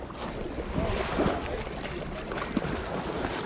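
Wind buffeting the microphone over splashing water, as a hooked silver salmon thrashes at the surface near the line.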